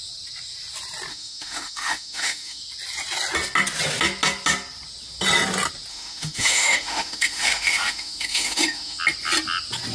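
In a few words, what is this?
trowel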